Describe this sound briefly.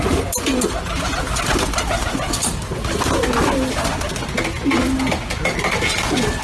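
Domestic buchón pouter pigeons cooing, low wavering coos repeated over and over, with a few light clicks.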